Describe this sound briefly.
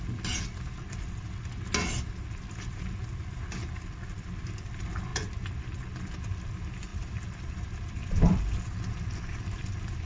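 Koesisters boiling in spiced sugar syrup in a stainless steel pan: a steady bubbling sizzle. A metal slotted spoon clinks and knocks against the pan a handful of times.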